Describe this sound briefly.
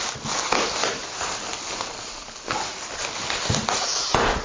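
Plastic packaging wrap crinkling and rustling irregularly as it is handled in an opened box, along with cardboard packing sheets shifting.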